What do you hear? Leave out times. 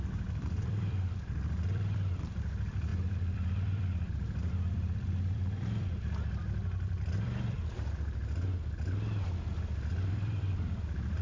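ATV engine running under varying throttle.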